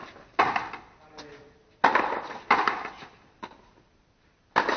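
Frontenis rally: a rubber ball struck by stringed rackets and smacking against the fronton's front wall. The sharp cracks come mostly in pairs about two-thirds of a second apart, each followed by a short echo off the walls.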